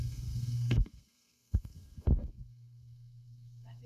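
Handling noise on the phone's microphone: rubbing and a sharp knock about a second in, a moment of dead silence, then two more knocks, after which a steady low hum is left.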